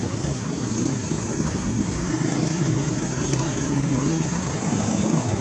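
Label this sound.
traffic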